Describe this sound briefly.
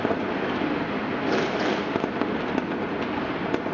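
Fireworks and firecrackers going off all at once from many points across a city: an unbroken, dense crackle with frequent sharp bangs, no let-up.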